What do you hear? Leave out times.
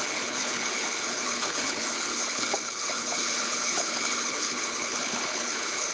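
Packard Precision 12-speed benchtop drill press running steadily, boring counterbore holes in oak blocks.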